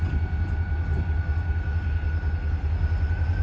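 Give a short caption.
EMD GP40-2 diesel-electric locomotive.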